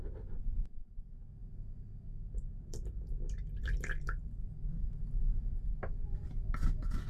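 A small glass bowl is handled on a table. Then liquid detergent and water are poured into it, splashing and dripping against the glass about two and a half to three and a half seconds in. A brief hiss comes near the end, over a steady low hum.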